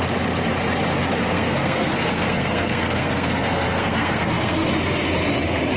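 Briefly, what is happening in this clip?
Yanmar rice combine harvester running steadily while cutting standing rice.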